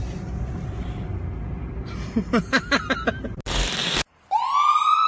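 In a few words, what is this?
siren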